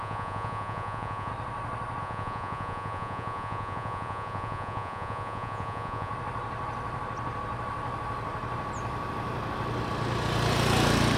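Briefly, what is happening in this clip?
Road traffic going past.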